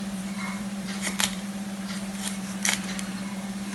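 Dry-wipe marker pen scratching faintly on a small whiteboard in short strokes as letters are drawn, with two sharper ticks, one a little before halfway and one near the end, over a steady low hum.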